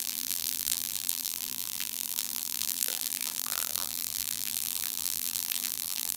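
A steel ladle scooping thick dalma (lentil-and-vegetable stew) from an aluminium pressure cooker into a steel bowl, with light clinks of metal on metal now and then. Underneath there is a steady hiss and a low hum.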